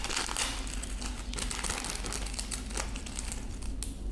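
A small plastic sachet being crinkled and torn open by hand: a run of crisp crackles that thins out near the end.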